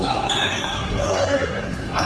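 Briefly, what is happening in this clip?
A basketball bouncing on a hardwood gym floor, with shouting voices of players and spectators echoing in a large gymnasium.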